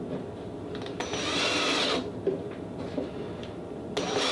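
Cordless drill-driver driving deck screws into a wooden board. It makes a short run of about a second, its whine rising and falling, then starts another run near the end.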